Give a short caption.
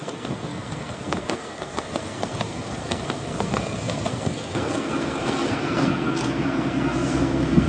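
Class 52 'Western' diesel-hydraulic locomotive with twin Maybach engines approaching.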